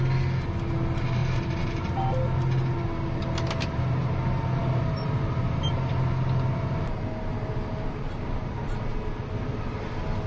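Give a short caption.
John Deere 8270R tractor running steadily under load while pulling a Claydon seed drill, heard from inside the cab as a continuous low engine drone.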